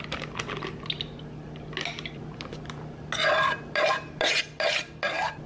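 Milk poured over ice cubes in a glass, with a run of small crackles and clinks from the ice. Then a metal spoon scrapes and clinks against a stainless steel mixing bowl four or five times.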